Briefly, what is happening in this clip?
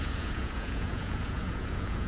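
Rainy city street traffic: a steady wash of road vehicles passing.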